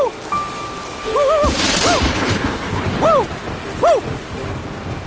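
Rain falling steadily, with a clap and rumble of thunder about two seconds in. Over it come several short rising-and-falling whining tones.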